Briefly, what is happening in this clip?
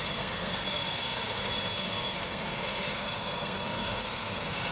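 Sheriff's helicopter running steadily: its turbine engine and rotor make an even noise, with a steady high whine over it.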